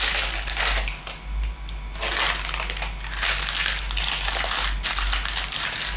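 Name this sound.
muffin liner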